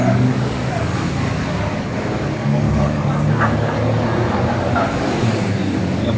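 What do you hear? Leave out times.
Race cars running past on a street circuit, their engines rising and falling in pitch several times as they go by, over a steady background of voices.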